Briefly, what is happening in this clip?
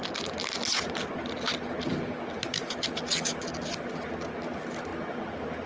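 An onion being handled and cut by hand: irregular small scrapes, tearing and clicks.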